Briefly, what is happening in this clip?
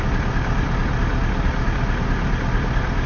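A vehicle's engine idling steadily close by.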